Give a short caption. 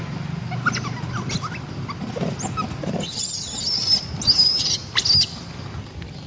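Baby monkey crying in shrill, high-pitched squeals.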